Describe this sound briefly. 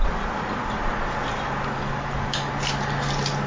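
Light metallic clinks and taps as steel feed pipes are pulled from an aluminium transmission valve body and set down on the bench.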